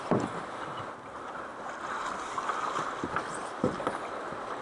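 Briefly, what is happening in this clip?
Drift boat on a river.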